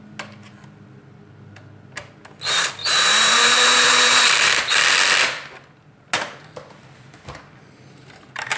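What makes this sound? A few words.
power screwdriver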